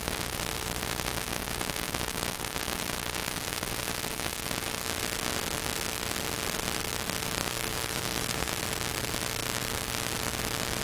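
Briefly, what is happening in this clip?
Steady hiss with a faint, steady hum underneath and no other sound: the empty soundtrack of a silent 8mm home-movie film transferred to video.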